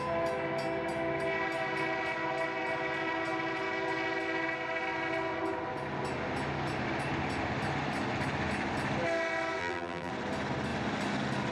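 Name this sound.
train horn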